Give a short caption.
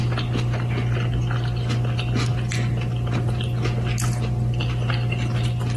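Close-up chewing of a mouthful of rice bowl, with many small crunches and clicks.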